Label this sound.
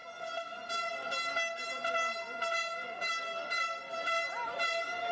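horn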